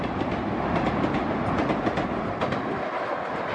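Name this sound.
train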